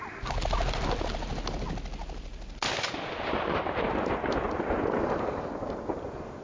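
A single sharp shotgun shot about three seconds in, the loudest sound, preceded by a flurry of rustling and clicking and followed by rustling through dry brush.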